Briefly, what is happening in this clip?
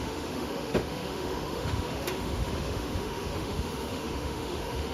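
Gas wok burner running with a steady rush under a large wok, broken by a few sharp clicks of a metal spatula against the wok.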